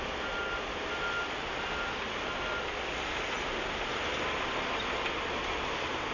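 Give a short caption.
Bulldozer diesel engine running steadily.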